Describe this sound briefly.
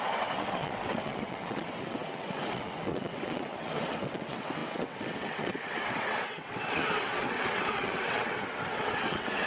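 Container freight train passing through a station: the locomotive's low engine hum builds as it approaches.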